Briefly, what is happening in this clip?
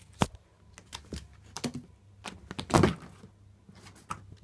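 A cat scrabbling among cardboard boxes and wrapping paper: irregular taps, scratches and rustles.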